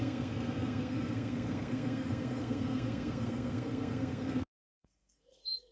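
Steady mechanical hum with hiss that cuts off abruptly about four and a half seconds in. Near silence follows, broken by one short high beep.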